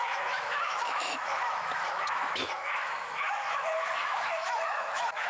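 Hunting dogs barking and yelping, many short calls overlapping without a break.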